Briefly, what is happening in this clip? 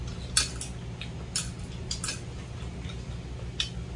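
Metal chopsticks and spoons clinking against stainless-steel bowls and dishes during a meal: several sharp, separate clinks.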